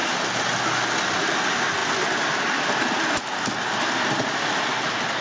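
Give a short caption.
O-gauge toy train running around the layout's track: a steady whir and rumble of motor and wheels, with a few faint clicks.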